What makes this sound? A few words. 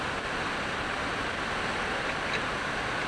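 metal parts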